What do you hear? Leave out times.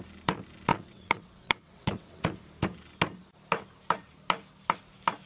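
Kitchen knife chopping pork on a wooden chopping board.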